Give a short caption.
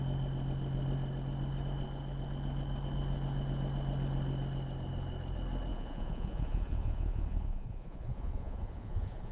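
Semi truck's engine running as it tows a side dump trailer, with a high whine that follows the engine speed.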